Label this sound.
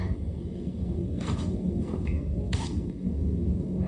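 soda can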